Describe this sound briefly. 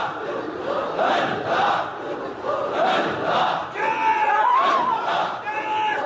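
Loud congregational Sufi zikr: a man chants forcefully into a microphone in a fast, even rhythm, amplified over a PA, with a crowd of men chanting along.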